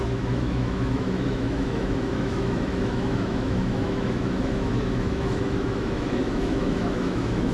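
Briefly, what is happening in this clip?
A steady mechanical hum with a few held tones, mixed with a murmur of voices.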